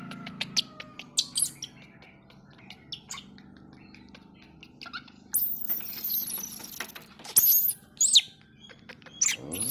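Baby monkey giving high-pitched squeaks and squeals in several short bursts, starting about halfway through and again near the end, with light taps and clicks before them.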